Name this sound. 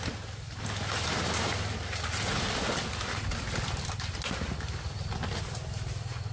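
chopping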